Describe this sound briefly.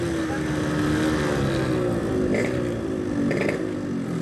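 Yamaha RX-King two-stroke single-cylinder motorcycle engine running under way, with wind rushing past the helmet microphone.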